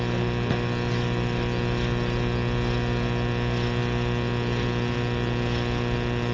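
Steady electrical mains hum, a low buzz with several fixed pitches above it, with a faint tick about half a second in.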